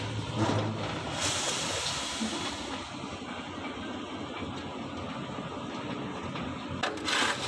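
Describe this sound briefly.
Engine of a concrete mixer and bucket hoist running steadily, with several short bursts of grating, hissing noise as wet concrete is tipped out of the hoist bucket.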